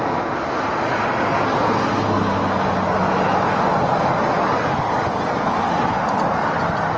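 Steady motorway traffic noise: tyres and engines of lorries and cars passing at speed. A passing lorry's low engine hum stands out in the middle.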